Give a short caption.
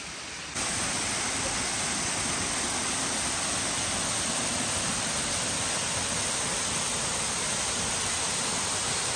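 Waterfall swollen with monsoon water, pouring in a steady, even rush.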